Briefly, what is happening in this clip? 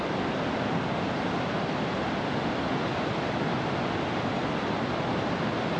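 Multi-tiered river waterfall in flood after a typhoon: a steady, unbroken rush of heavy water pouring over the falls.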